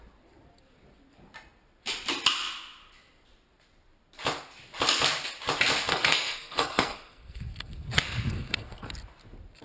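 Loud bursts of clattering, rustling noise with many sharp knocks, from a player moving fast with gear close to a helmet camera. A deep rumbling thump follows about seven and a half seconds in.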